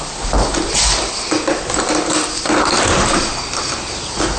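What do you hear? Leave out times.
Irregular footsteps and handling knocks.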